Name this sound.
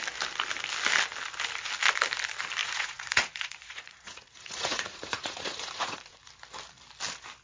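plastic packaging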